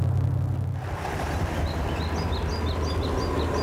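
Steady low rumble of a car driving. After about a second a faint steady whine joins it, and from about two seconds in there is a run of short high chirps.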